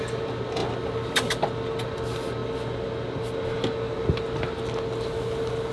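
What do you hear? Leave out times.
A steady machine hum held on one pitch, with a few light clicks and knocks scattered through it as hands shift and press on a surface.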